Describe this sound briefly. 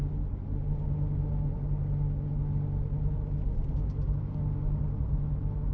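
Steady low road and engine rumble heard from inside a car driving on a highway.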